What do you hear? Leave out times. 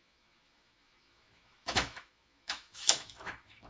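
Designer paper being cut into two narrow strips.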